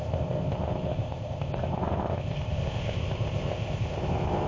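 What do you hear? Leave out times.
Motor scooter riding slowly in street traffic: its small engine runs steadily, its pitch rising and falling slightly with the throttle, over a continuous noisy rush.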